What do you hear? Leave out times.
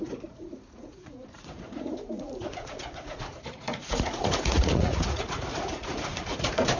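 Domestic pigeons cooing in a wooden loft, with wings flapping as birds take off and land.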